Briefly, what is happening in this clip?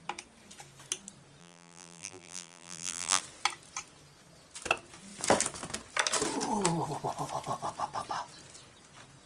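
Scattered metal clicks and clinks of hands and tools working parts loose on a motorcycle engine's side cover, over a plastic catch tub.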